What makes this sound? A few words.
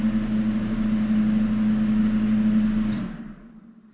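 motor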